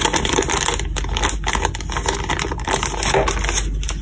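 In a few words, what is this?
plastic bag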